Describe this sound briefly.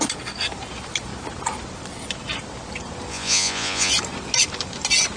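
Spoon clinking and scraping against a metal camping pot while eating from it, in irregular short clinks and scrapes.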